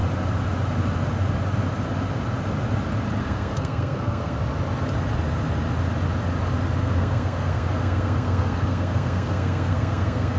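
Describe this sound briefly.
Steady road and tyre noise heard inside the cabin of a 2010 Acura MDX driving on fresh winter tyres.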